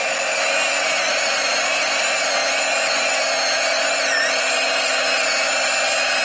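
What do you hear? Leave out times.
Chainsaw cutter head of a radio-controlled Liebherr R970 excavator sawing through a log: a high electric whine that dips in pitch again and again as the chain bites into the wood.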